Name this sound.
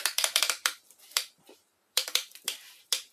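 ring compressor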